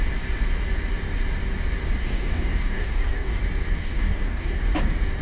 cargo train terminal, Ljubljana - train starts, sounds of power station
freight train departs, afterwards the sound of the nearby power station
(Sony PCM-D50, DPA4060)